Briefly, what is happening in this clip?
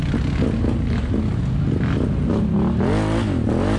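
ATV engines running while riding a rough dirt trail.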